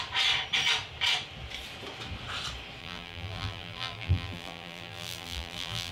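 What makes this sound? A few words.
paper rubbing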